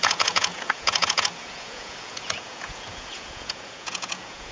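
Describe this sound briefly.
Camera shutters firing in continuous bursts of rapid clicks.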